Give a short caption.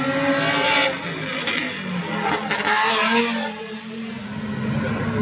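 Cars driven hard through a tight cone course, one after another.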